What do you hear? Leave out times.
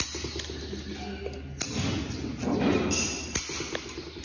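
Bonsai pruning scissors snipping through small twigs.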